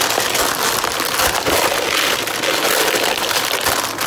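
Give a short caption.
Cheap store-brand aluminum foil crinkling continuously as hands wrap and press it around a cardboard tube.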